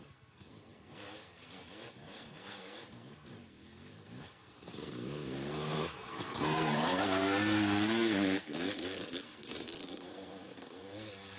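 Yamaha YZ250 two-stroke dirt bike engine revving up and down as it rides a dirt trail, loudest about six to eight seconds in as it passes close by, then fading as it rides away.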